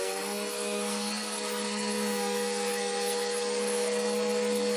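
Vacuum cleaner motor running at full speed, a steady whine made of several held tones.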